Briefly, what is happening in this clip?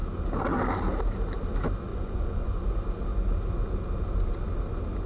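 Steady road and wind noise inside a car driving through a blizzard on a snow-covered road.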